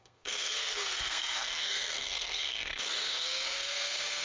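Angle grinder with an abrasive cut-off wheel cutting into the factory steel tow hook bracket. It starts loud about half a second in, its whine sinking in pitch, then changes abruptly at about 3 s and climbs back up to a steady high whine over a grinding hiss.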